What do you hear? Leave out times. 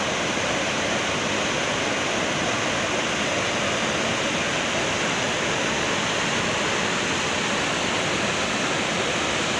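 A waterfall's water rushing, a loud, steady roar of falling water.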